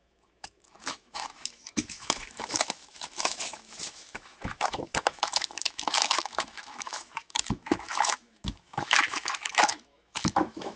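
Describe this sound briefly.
Hockey card packs being torn open by hand, their wrappers ripping and crinkling in a run of irregular bursts.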